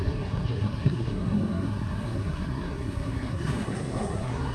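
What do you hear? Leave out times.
Street traffic.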